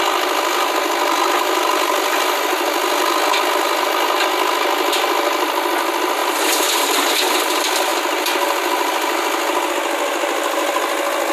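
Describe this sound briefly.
Diesel engine of a JCB 3DX backhoe loader running steadily with a mechanical rattle as it digs and swings soil.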